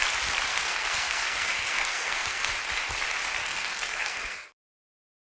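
Audience applauding, which cuts off suddenly near the end.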